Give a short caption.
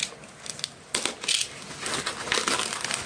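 Crinkling and crackling of thin packaging wrap being pulled open and handled by hand, in irregular crackles.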